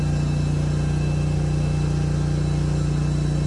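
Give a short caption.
Engine of a Hudson Oscar 336 portable bandsaw sawmill running steadily, with the band blade sawing a cherry log.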